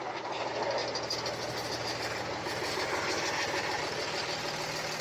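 An engine running steadily, a low hum under a dense, even hiss of outdoor noise.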